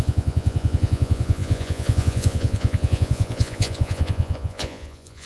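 Single-cylinder engine of a Honda step-through motorcycle idling with an even rapid putter, about a dozen beats a second, then switched off about four and a half seconds in; a few clicks and handling rattles follow.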